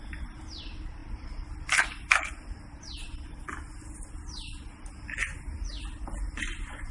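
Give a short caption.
Small birds chirping repeatedly with short, quick falling calls, over the rustle and scrape of hands scooping potting soil into a plastic flower pot and pressing it down, with a few louder knocks against the pot.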